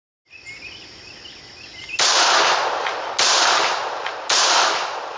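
Three shots from a Bersa Thunder 380 Plus pistol firing Hornady Critical Defense .380 ACP 90 gr rounds, about a second apart, each echoing away for most of a second.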